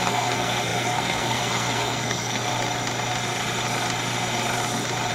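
Bench polishing lathe running with a steady hum, its cloth buffing wheel spinning against a small silver-and-enamel jewellery piece held to it.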